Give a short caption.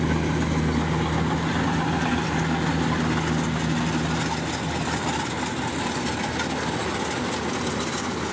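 Kubota DC-105X crawler combine harvester's diesel engine running steadily at harvesting speed, a loud, even hum with a low held drone.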